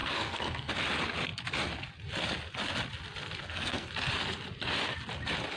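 Footsteps crunching through dry fallen leaves on a forest floor, about two steps a second.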